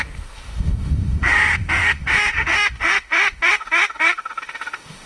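Mallard quacking: one quack, then a descending series of about nine quacks that fade as they go, a hail call. A fast run of short quacks starts right at the end. Wind rumbles on the microphone underneath.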